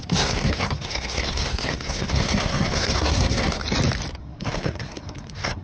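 Aluminium foil crinkling as hands unwrap it. The crackling is dense for the first four seconds or so, then quieter.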